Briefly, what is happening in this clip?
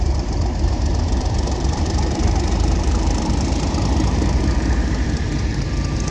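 Diesel train running on the rails.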